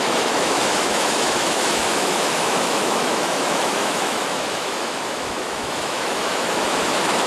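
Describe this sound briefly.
Sea surf breaking on a sandy beach.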